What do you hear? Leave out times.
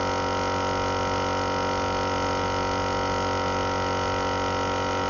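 GSPSCN dual-cylinder 12V portable air compressor running steadily with an even mechanical hum, pumping up a truck tire that is close to its target pressure.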